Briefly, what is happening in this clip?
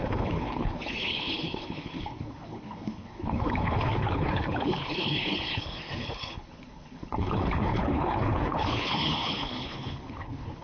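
Underwater breathing of a diver on compressor-fed air.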